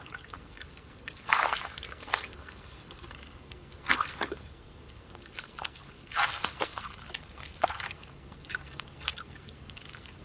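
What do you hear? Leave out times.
Shallow muddy water splashing and sloshing in irregular bursts as hands grope inside a bamboo plunge basket trap for fish.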